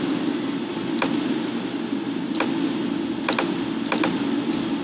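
About seven faint, sharp clicks at a computer, scattered and some in quick pairs, over a faint steady hum.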